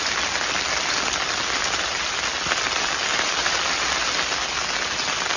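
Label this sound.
rain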